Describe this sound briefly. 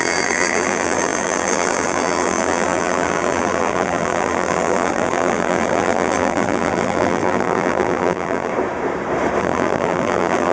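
Freight train of covered hopper cars rolling past, the steel wheels clicking over rail joints.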